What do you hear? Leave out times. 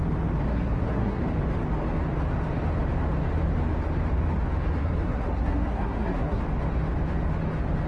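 Container ship engine room machinery running: a loud, steady drone with a low hum beneath it.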